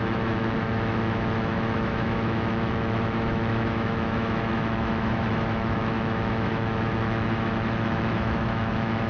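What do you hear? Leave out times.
Ultralight aircraft engine and propeller running at steady cruise power in flight: a loud, continuous drone that holds one pitch throughout.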